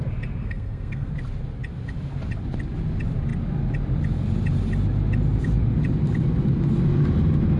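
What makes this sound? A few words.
car interior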